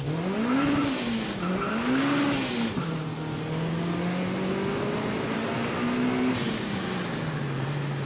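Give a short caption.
Honda Civic Si's four-cylinder engine heard from inside the cabin, pulling hard through the gears. After a steady build.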